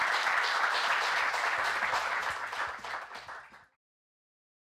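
Audience applauding, loud at first and dying away, then cut off to silence about four seconds in.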